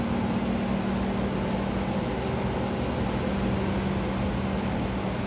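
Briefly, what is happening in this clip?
Steady equipment-room noise of a liquid-cooled TV transmitter's cooling pumps and fans running: an even rushing sound with a low hum and a faint, steady high whine.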